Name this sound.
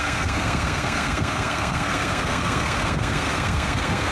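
tractor engine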